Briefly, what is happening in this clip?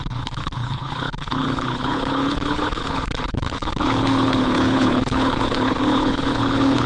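Motorcycle engine running steadily while riding along a wet road in the rain, with wind rushing over the camera's microphone.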